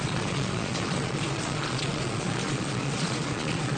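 Steady light rain pattering, with scattered small drop ticks over a low steady hum.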